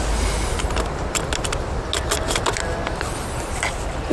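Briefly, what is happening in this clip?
Hands loading a roll of 120 film into a Mamiya RB67 film back: a series of sharp clicks and snaps of the back's parts, with the foil film wrapper crinkling.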